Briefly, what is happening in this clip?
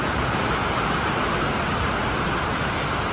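Steady, even rushing noise with no distinct hoofbeats or other separate sounds.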